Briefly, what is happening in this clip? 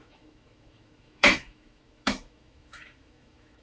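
Eggs being cracked against the rim of a plastic blender jar and broken in: about eight sharp knocks spread out, with smaller clicks and crackles of shell between them.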